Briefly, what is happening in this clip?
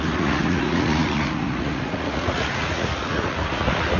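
Motocross bike engines racing around the track: a steady, loud engine drone that rises and falls as the riders rev and back off.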